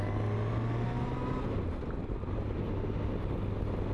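Yamaha XJ900 Diversion's air-cooled inline-four engine accelerating to overtake, its pitch rising over the first two seconds, then running steadily under a heavy rush of wind and road noise.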